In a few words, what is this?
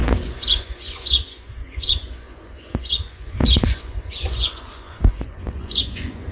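bird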